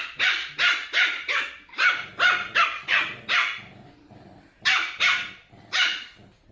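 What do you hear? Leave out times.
Yorkshire terrier puppy barking with high-pitched yaps, in quick runs of several barks separated by short pauses.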